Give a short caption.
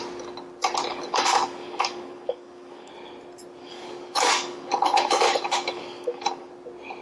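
Ratchet wrench clicking in bursts while tightening bolts, here the bolts that fix a garage door opener's rail to its power head.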